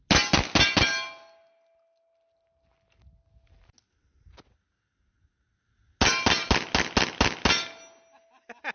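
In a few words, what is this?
pistol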